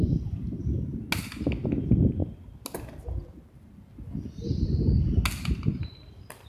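Hard jai alai pelota cracking against the frontón wall and court during a cesta punta rally: several sharp single hits, one to three seconds apart, the loudest about one and a half seconds in and again near the middle.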